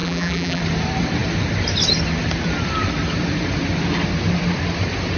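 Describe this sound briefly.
Steady outdoor hiss with a low hum under it, and a few brief, thin bird chirps and whistles scattered through, one of them a short falling whistle.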